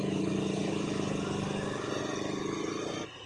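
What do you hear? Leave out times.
A vehicle engine runs steadily at low speed, growing louder over most of the stretch.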